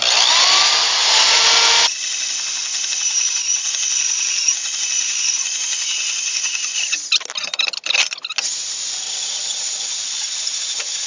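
Corded portable band saw spinning up with a rising whine, then cutting through steel angle iron with a steady, high-pitched grinding of the blade in the metal. Past the middle the cut breaks off for about a second with a few clanks, then the saw cuts steadily again.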